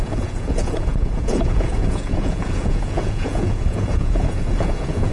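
Footsteps of several people walking quickly together, a steady patter of hard-soled shoes on the floor.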